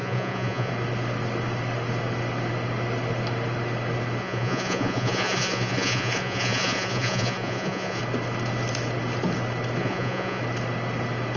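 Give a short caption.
Paint-roller and brush work inside a wooden boat hull.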